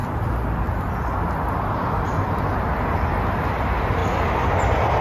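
Steady outdoor background noise: a low rumble with a hiss that swells slightly toward the end, with a few faint, short high chirps.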